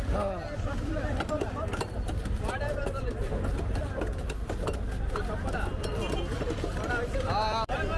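Several voices talking in a busy fish market over a steady low rumble, with scattered sharp knocks and clicks from fish being cut on bonti blades.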